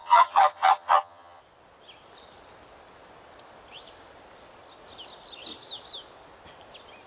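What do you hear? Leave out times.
Turkey calling in loud bursts of rapid, evenly repeated notes.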